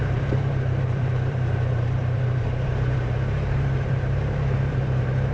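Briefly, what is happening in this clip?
ATV engine running steadily under way.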